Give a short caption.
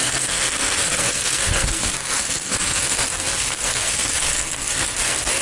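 Msemen (folded Moroccan flatbread dough) sizzling steadily as it cooks on a hot frying pan, with a few soft taps as hands press it flat.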